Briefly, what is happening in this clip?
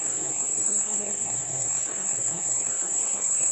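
Light rain pattering on a pond.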